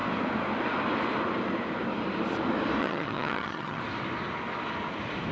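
Airbus EC130T2 helicopter running on the ground: a steady whine from its Arriel 2D turboshaft over the noise of the main rotor and fenestron tail rotor. It eases slightly about four seconds in.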